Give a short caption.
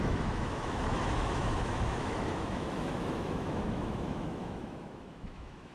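Sea surf breaking and washing over a rocky shore, with wind buffeting the microphone.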